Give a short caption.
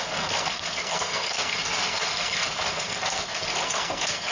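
Hand-cranked plastic circular knitting machine running.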